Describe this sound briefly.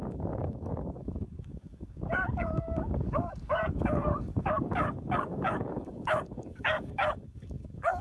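Beagles barking and baying while trailing a rabbit's scent.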